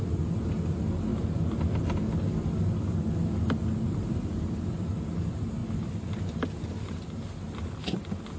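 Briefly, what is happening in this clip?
Car driving on a wet road, heard from inside the cabin: a steady low engine and tyre rumble with a few faint clicks.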